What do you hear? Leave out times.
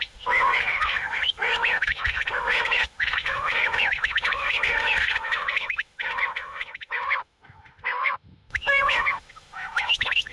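Quail calling: a dense run of short, rapidly repeated call notes, several birds or calls overlapping.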